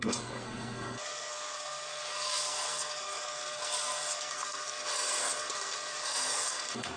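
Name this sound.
drill press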